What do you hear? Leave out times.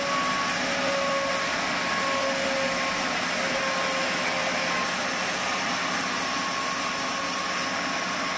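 Large band saw running and ripping a squared timber, a steady whir of blade and wood with a faint whine that wavers in pitch.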